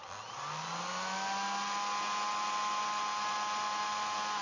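Juicer-blender motor switched on with the direct-run push button: it spins up over about a second, runs steadily with a whine, and winds down after it is switched off near the end. It is running properly on this button.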